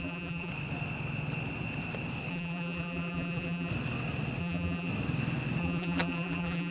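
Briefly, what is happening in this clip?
Steady high-pitched drone of insects.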